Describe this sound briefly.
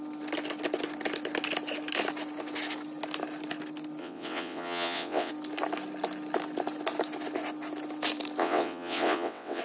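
Plastic toy race track pieces clicking and snapping together as they are fitted.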